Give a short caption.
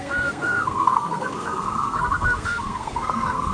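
Zebra dove (perkutut) cooing, a rapid, continuous run of short staccato notes layered with more cooing from other doves.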